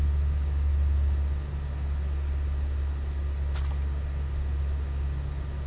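A steady low drone, with a short sharp high click about three and a half seconds in.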